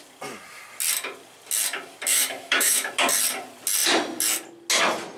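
Ratcheting combination wrench swung back and forth on a bolt. Each stroke gives a short rasping run of pawl clicks, about two a second, for some nine strokes starting about half a second in.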